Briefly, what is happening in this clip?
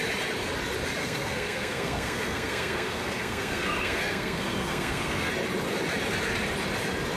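Norfolk Southern freight train's cars (boxcars, a tank car and covered hoppers) rolling past at speed, steel wheels on the rails making a steady, unbroken noise.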